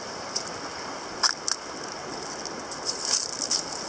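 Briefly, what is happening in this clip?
Footsteps crunching through dry fallen leaves in irregular clusters, over the steady rush of a shallow creek running over bedrock.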